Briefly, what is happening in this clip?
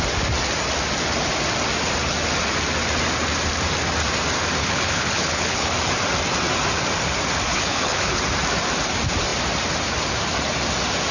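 Steady rain falling, an even constant hiss, with a few brief low thumps.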